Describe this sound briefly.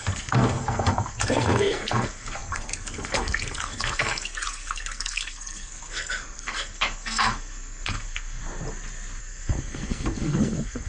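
Fish being scaled and washed with a knife in a basin of water in a stainless steel sink: splashing and scraping, with irregular clicks and knocks of the knife and fish against the metal.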